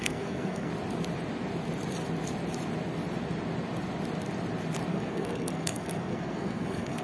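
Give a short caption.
Handling noise from a steel watch bracelet turned in knit-gloved hands: soft rustling over a steady background hiss and low hum.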